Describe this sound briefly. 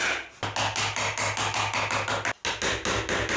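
A run of carpentry tool sounds.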